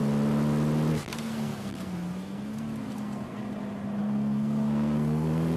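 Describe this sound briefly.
Turbocharged Toyota Supra inline-six heard from inside the cabin on track, revving hard and easing off, its pitch dropping sharply at several gear changes.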